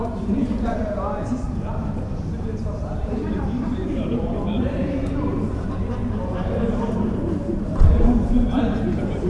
Steele, Essen, Deutschland - grendplatz nachts
essen-steele: grendplatz nachts